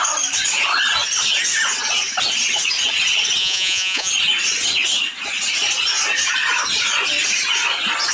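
Broody hen clucking and squawking as she is lifted off her clutch of eggs, over a continuous background of high-pitched chirping.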